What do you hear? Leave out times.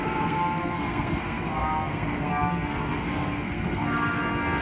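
Automatic car wash heard from inside the car: water spray and rotating cloth brushes beating against the body and windows, a steady dense rumble, with a few faint held tones over it.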